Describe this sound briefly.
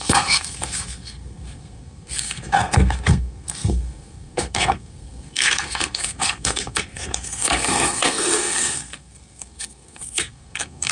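Masking tape peeled off its roll and torn by hand, among light rustles and taps of cardboard sheets and a plastic tape case.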